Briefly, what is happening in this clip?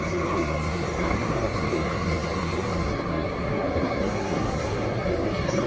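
Metro train running, heard from inside the passenger car.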